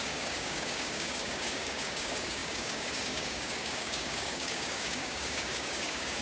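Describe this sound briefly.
Steady rain falling, an even hiss of rain on the ground and surroundings.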